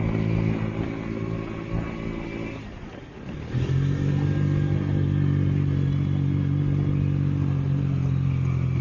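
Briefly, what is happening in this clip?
Engine of a small ridden motorbike-type vehicle running under way.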